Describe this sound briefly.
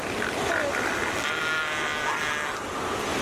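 Northern elephant seals calling from the beach: several loud croaking calls, some falling in pitch, with shorter cries between them, over steady surf.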